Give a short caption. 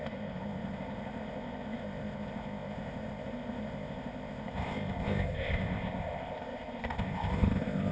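Kawasaki D-Tracker supermoto's single-cylinder four-stroke engine, heard close up from a camera mounted on the bike.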